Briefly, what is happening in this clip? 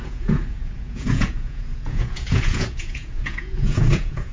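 Cardboard box being opened and rummaged by hand: irregular scrapes, rustles and knocks of cardboard flaps and packing being handled.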